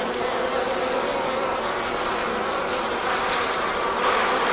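Honeybees buzzing steadily in a dense hum around an open hive frame.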